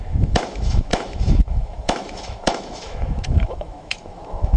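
Semi-automatic pistol firing four loud shots in the first three seconds, each a sharp crack with a short echo, at uneven gaps of half a second to a second. A few fainter sharp cracks follow.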